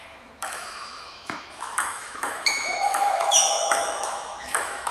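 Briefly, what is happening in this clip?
Table tennis rallies: the celluloid-type ball clicking back and forth off the bats and the table, each hit sharp and briefly ringing.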